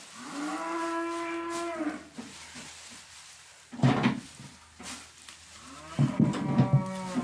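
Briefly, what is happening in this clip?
Cows mooing at feeding time: three long calls.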